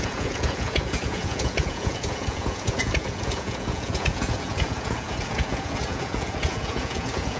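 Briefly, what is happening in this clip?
Antique hit-and-miss engine running and belt-driving a Letz corn grinder, with scattered sharp clicks.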